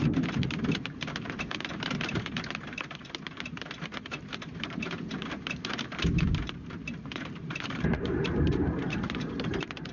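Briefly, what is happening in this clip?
Rain pattering on a stopped vehicle's roof and windshield, heard from inside the car as dense ticking of drops.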